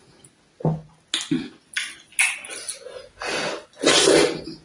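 Mouth sounds of eating pounded yam dipped in ogbono soup, a slimy draw soup: a series of short wet smacks and slurps, the loudest about four seconds in as a mouthful goes in.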